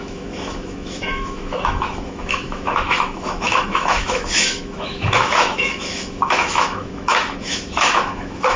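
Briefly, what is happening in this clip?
Plastic Nina Ottosson puzzle feeder being worked by a dog's nose and paws.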